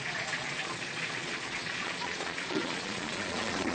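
Hot oil sizzling and crackling in a wok as catfish deep-fries, a dense, steady spatter with a faint low hum underneath.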